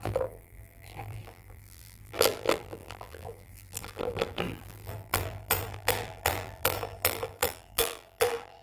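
Rubber mallet tapping the rear axle through a motorcycle's swingarm and wheel hub, a run of about ten sharp strikes, roughly three a second, in the second half. Before that, a few scattered metal clinks and knocks as the axle is worked in by hand.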